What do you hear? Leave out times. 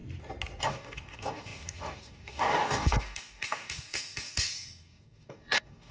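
Metal parts and hand tools clinking and clattering as they are handled on a workbench, in scattered flurries with sharp single clicks between them.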